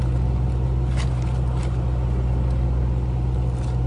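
Steady low drone inside a car, with a few faint rustles and clicks as grocery bags and bottles are handled.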